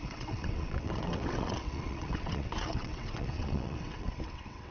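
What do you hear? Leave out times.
Mountain bike riding down a dirt trail: the rear hub's freewheel ratchets and buzzes while coasting, with knocks and rattles over bumps.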